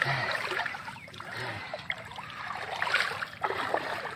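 Shallow water sloshing, splashing and trickling as a person wades and lifts a bamboo polo fish trap out of the water, water running off its slats, with louder surges about three seconds in and near the end.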